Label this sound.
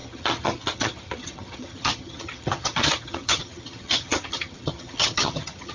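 rain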